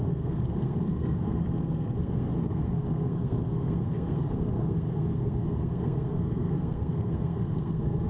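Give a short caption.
Steady cabin roar inside a Boeing 777-300ER during its climb near 30,000 ft: engine and airflow noise from the GE90-115B turbofans, heard through the fuselage at a window seat. A low, even rumble that does not change.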